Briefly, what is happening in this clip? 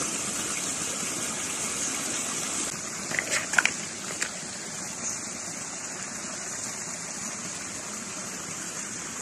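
Shallow river running over stones: a steady rush of flowing water.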